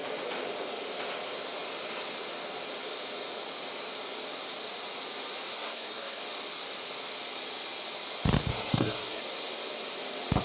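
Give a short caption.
A steady static-like noise hiss.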